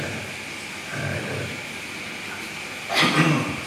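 A pause in a man's talk through a microphone: steady low room noise, with a brief vocal sound from him about three seconds in.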